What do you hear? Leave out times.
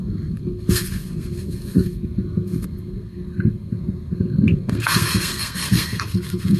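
Kitchen prep sounds.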